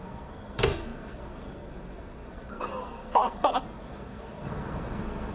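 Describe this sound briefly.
BMX bike ridden at a street obstacle: steady rolling noise broken by sharp knocks.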